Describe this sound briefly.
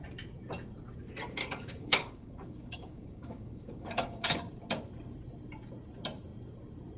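Allen wrench and small screws clicking against the metal frame as the screws are loosened and taken out: irregular light metallic clicks and ticks, some louder than others.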